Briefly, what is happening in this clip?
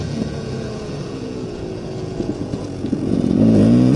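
Enduro dirt bike engine revving in repeated bursts, the pitch climbing with each twist of the throttle and dropping back between them, with a few sharp clicks along the way.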